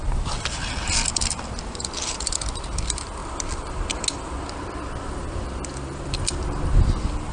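Metal clinking and jangling of via ferrata lanyard carabiners on the steel safety cable, in scattered sharp clicks, over low wind rumble on the microphone.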